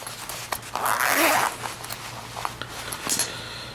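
Zipper of a soft fabric knife case pulled open in one stroke about a second in, then light handling clicks and a sharper click near the end.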